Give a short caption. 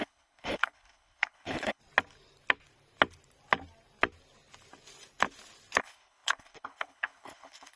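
Wood being chopped with a hand-swung blade.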